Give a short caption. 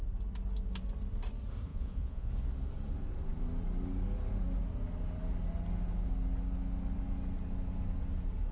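Inside the cab of a 1996 Suzuki Jimny JA22 during a U-turn: the small engine drones low and steady.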